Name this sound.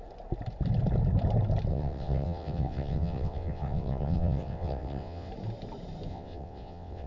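scuba bubbles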